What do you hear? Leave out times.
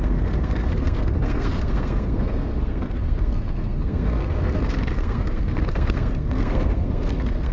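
Wind buffeting the action camera's microphone during a fast descent on an enduro mountain bike, a steady low rumble. Over it, the tyres crunch over dirt and stones, and the bike rattles with frequent sharp clicks and knocks.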